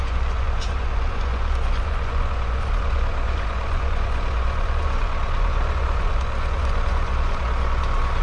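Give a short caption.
Ford 6410's 4.4-litre four-cylinder diesel engine running steadily under ploughing load as the tractor pulls a two-furrow reversible plough, its note unchanging throughout.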